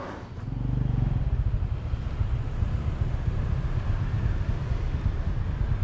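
City street traffic, with motorbikes and cars going past. Wind rumbles on the microphone from about half a second in.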